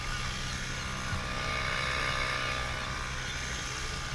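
Outboard motor of a RIB running steadily while towing an inflatable canoe, its engine tone swelling in the middle, with wind rumble on the microphone and rushing water.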